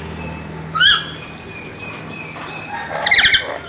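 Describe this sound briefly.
Lories calling.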